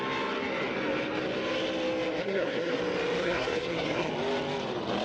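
Supercharged racing powerboat engines running hard at high revs, a steady loud drone whose main pitch slides down over the last couple of seconds as a boat goes past.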